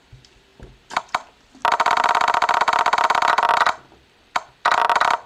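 Rapid strings of chess piece-move clicks from the chess.com board as the game's moves are stepped back through quickly. A few single clicks come first, then a dense run of about two seconds, then a shorter burst near the end.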